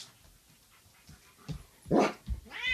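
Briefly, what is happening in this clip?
A dog vocalising: a sharp yip.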